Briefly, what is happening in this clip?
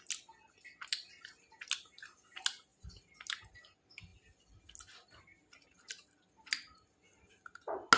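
Close-up mouth sounds of chewing hard, very crunchy baked and dried clay.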